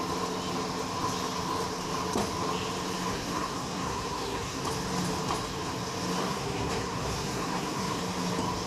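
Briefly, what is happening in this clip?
Steel meat cleaver chopping roast meat on a thick round wooden chopping block.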